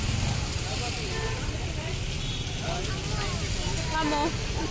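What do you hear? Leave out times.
Roadside traffic and motorcycle engines making a steady low rumble, with snatches of people talking nearby.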